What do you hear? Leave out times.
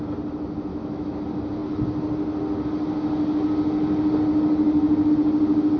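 Airbus A330-300 twin jet engines running as the airliner moves on the runway.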